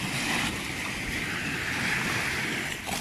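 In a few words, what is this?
waves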